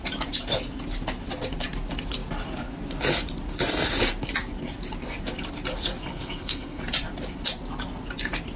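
A person eating spicy braised fish: wet chewing, lip smacks and small mouth clicks, with a louder, longer wet sucking sound about three and a half seconds in.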